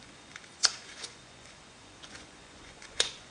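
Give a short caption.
Parts of a Seymour Duncan SH-13 Dimebucker humbucker pickup being handled and pulled apart by hand: small plastic clicks and light rustling.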